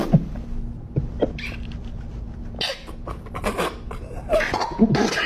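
A man's stifled laughter: short snorts, sniffs and squeaky bursts through a hand held over his mouth, coming in scattered fits.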